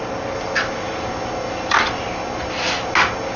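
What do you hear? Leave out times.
Eggs being cracked on the rim of a small glass bowl.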